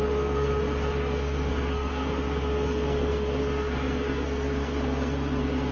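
Kubota compact tractor's diesel engine running steadily while driving, with a steady high whine over the engine note.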